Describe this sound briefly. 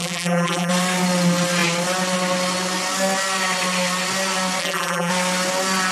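Portable electric sander running steadily, its motor humming as it sands a plywood surface, with slight wavers as the pad is pressed and moved.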